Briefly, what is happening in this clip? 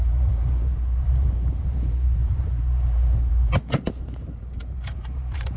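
Small boat's outboard motor running steadily.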